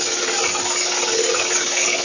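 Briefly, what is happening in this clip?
Axminster scroll saw running and cutting through a wooden board as it is fed slowly into a curve: a steady, even buzz with hiss.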